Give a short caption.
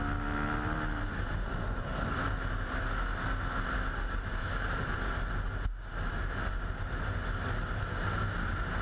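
Yamaha YZ250F dirt bike and Yamaha YFZ450 sport quad engines riding together, revving up through the gears in several rising sweeps.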